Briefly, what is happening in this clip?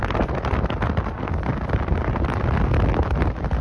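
Strong, gusty wind buffeting the microphone, a loud, uneven rumble and flutter that never lets up.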